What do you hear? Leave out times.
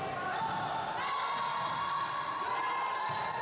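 Volleyball being played in a gym: the ball is hit and bounces repeatedly amid players' shouts and calls, echoing in the large hall.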